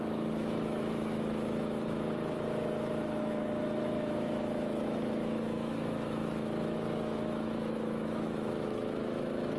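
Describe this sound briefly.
Single-cylinder Honda GX390 engine of a BCS 740 two-wheel tractor running steadily while driving a flail mower.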